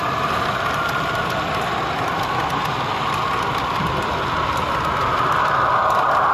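Model railway train running past on its track: a steady rolling hum of wheels and motor that grows louder from about five seconds in.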